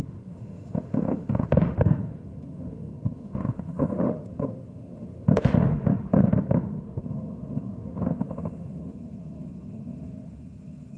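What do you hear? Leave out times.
Aerial firework shells bursting about a kilometre away: a string of about twenty booms at uneven spacing, some in quick pairs and clusters, each trailing off into a low rumble.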